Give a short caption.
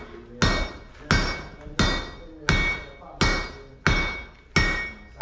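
Hand-hammer blows on metal at a blacksmith's anvil, forging a keris blade.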